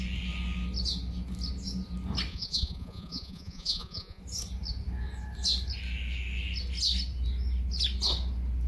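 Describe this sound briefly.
Eurasian tree sparrows chirping at a seed feeder: many short, high chirps all through, with a few brief harsher rasps.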